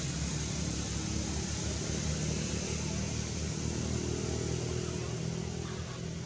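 A steady low drone like a running engine, fading a little near the end.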